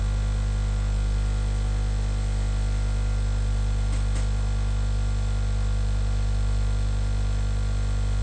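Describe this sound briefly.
Steady electrical mains hum, with a few faint ticks.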